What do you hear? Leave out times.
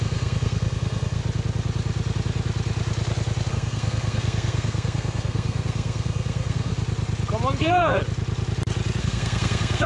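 Polaris Sportsman ATV engine revving.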